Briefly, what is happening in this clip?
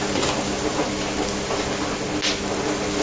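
Chopped red onions sizzling in hot olive oil in a pot, stirred with a wooden spoon, with a few sharp knocks.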